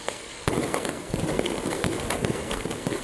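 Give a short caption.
Rapid, continuous barrage of fireworks bursting, booms and crackling overlapping with hardly a gap.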